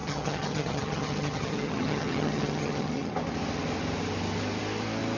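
Victa Silver Streak two-stroke lawn mower engine, just started on the first pull of the recoil cord, running fast and steady without dropping back to idle, which the owner suspects is from an unsealed vacuum line at the carburettor.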